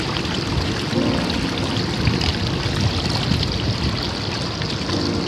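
Waterfall water rushing and churning into foam over rocks, a steady rush.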